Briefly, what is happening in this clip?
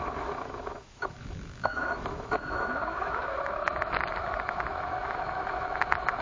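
A 1/10-scale RC monster truck driving on a dirt track, recorded from its onboard camera: the motor whines, its pitch dipping and rising with the throttle, over constant crackling and scraping of the tyres and chassis on loose dirt.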